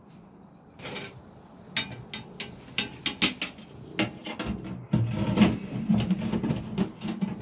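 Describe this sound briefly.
Metal clinks and clatters from a Little Chief electric smoker: its racks and sheet-metal box knocked as they are loaded and handled.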